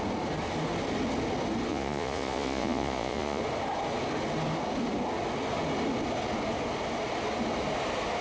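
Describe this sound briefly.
A train of new Odakyu 5000-series cars, hauled by a locomotive, rolling past with its wheels clattering over the rail joints. The sound is loud and steady.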